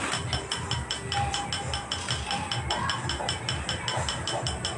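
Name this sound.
clicking mechanism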